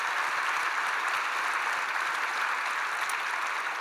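Audience applauding steadily, a dense, even clapping from a large crowd.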